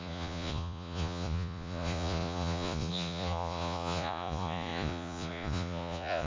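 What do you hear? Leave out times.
A basketball dribbled and bouncing on a hard gym floor, a run of sharp thuds, with short high sneaker squeaks and players' indistinct voices and shouts.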